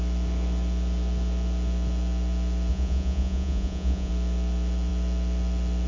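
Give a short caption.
Steady electrical mains hum: a low, unbroken buzz with a stack of overtones, holding the same level throughout.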